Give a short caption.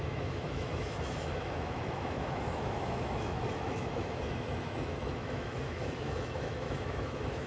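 Flatcars of a long train rolling past at speed: a steady heavy rumble of steel wheels on rail with clicking over the rail joints and brief high-pitched wheel squeals now and then.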